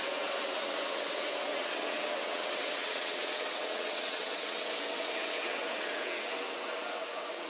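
500 Series Shinkansen train accelerating away from the platform: a steady whine over a dense rush of wheel and air noise, loudest about midway and fading as the last cars go by near the end.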